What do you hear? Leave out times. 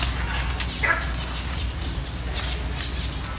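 Dry plant leaves and stalks rustling and crackling as they are gathered and tossed by hand.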